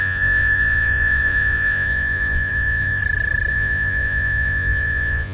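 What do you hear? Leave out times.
Pond frogs giving long, steady trills.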